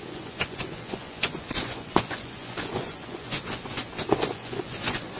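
A cat licking a man's beard: a string of short, irregular rasping clicks from its tongue, several a second, one sharper than the rest about one and a half seconds in.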